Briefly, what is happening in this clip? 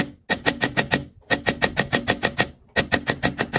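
Small hammer tapping a punch into a brass disc on a steel block, chasing a pattern.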